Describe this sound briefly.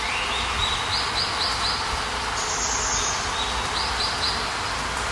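Forest ambience.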